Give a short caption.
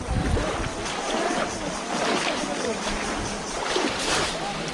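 Water splashing as many people wade through a muddy, flooded pond, with voices calling out across the water.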